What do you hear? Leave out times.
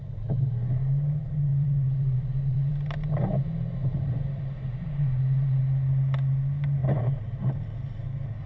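Car engine and road noise heard from inside the cabin while driving.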